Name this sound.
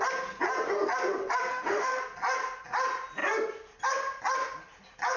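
dog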